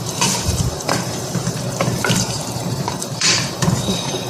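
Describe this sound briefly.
Wooden spatula stirring and scraping chicken pieces in a non-stick pot, with irregular knocks of the spatula against the pot and a faint sizzle as the chicken cooks in its spiced marinade.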